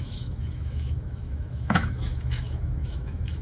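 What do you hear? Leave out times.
Steel grooming comb drawn through a puppy's coat: scattered small scrapes and clicks.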